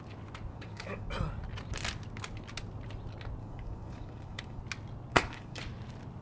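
Footsteps on asphalt with scattered small clicks and knocks over a steady low hum, and one sharp, loud click about five seconds in.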